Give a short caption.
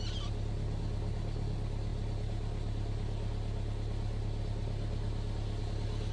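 Off-road 4x4 engine running with a steady low drone that barely changes.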